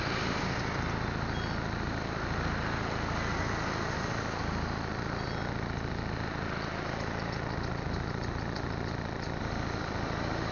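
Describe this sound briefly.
Steady rumble of road traffic and engine noise.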